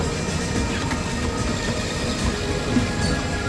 venloer str. - karussell / little merry-go-round
repeatin machine noise of a little merry-go-round